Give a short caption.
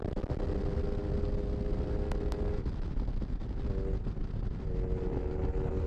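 Yamaha NMAX 195cc scooter's single-cylinder engine running at road speed, its pitch rising and falling with the throttle, over heavy wind rumble on the microphone.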